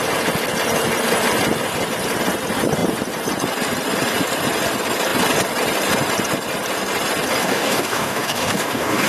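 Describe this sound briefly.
Razor Ground Force electric go-kart driving steadily along an asphalt street: a continuous rough rumble of the drive and tyres on the road.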